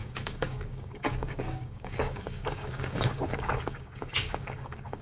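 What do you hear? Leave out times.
Close-up eating sounds of chewy milk-tea jelly being sucked from a plastic tube pouch and chewed: wet mouth smacks and sticky clicks at irregular moments, with a light crinkle of the plastic wrapper.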